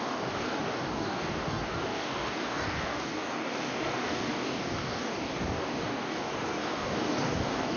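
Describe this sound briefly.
Sea surf washing steadily onto the beach, with wind rumbling on the microphone.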